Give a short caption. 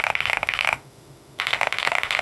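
Typing on a Qwertykeys QK80 custom mechanical keyboard with lubed Bsun Raw linear switches, a polycarbonate plate, full foam and PBT keycaps.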